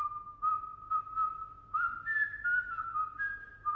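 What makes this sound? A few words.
whistling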